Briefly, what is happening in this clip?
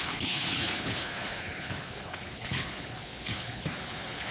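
A basketball bouncing on a concrete floor: a string of irregular thuds.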